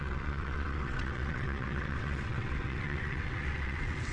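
Ford F-250's 7.3-litre non-turbo diesel engine running steadily at low road speed, a deep even rumble heard from inside the cab.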